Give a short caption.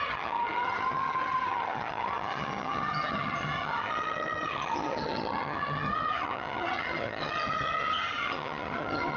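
Gymnasium sound of a basketball game in play: a ball being dribbled on the hardwood floor amid many overlapping voices of players and spectators calling out, echoing in the large hall.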